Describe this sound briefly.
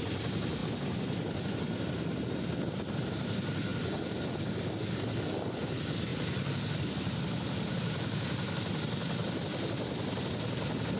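Boeing Vertol 234 Chinook tandem-rotor helicopter running on the ground, a loud, steady rush of turbine engines and turning rotors that does not change.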